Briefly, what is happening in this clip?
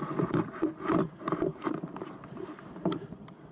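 Wind buffeting a foam-covered microphone in irregular gusts and thumps, mixed with knocks from the camera being handled.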